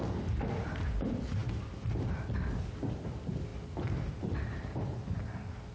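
Footsteps thudding on a wooden stage floor, about two a second, as actors cross the stage.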